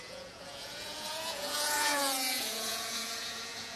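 A Formula 1 car's turbocharged V6 passes at racing speed. It grows loud to a peak about two seconds in, then drops in pitch and fades as it goes away.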